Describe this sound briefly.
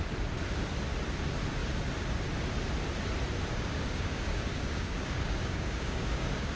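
Huka Falls on the Waikato River: a great volume of water rushing out of a narrow rock ravine and over the falls into the pool below, a loud, steady rushing with no let-up.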